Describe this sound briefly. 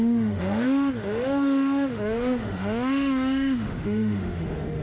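Two-stroke Polaris mountain snowmobile engine running hard under constantly changing throttle, its pitch rising and falling again and again as the sled is ridden.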